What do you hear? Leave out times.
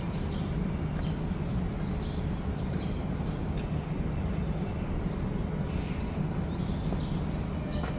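Birds chirping in short, scattered calls.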